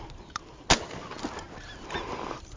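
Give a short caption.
A flock of geese calling close overhead.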